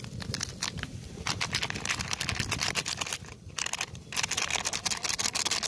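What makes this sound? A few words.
plastic sachet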